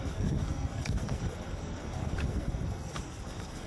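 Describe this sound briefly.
Wind buffeting the microphone over open water, in uneven low gusts.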